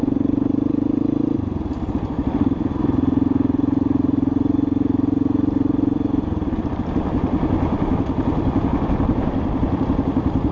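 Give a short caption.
Motorcycle engine running under way, its note changing in steps several times with brief dips in between, as the rider works through the gears.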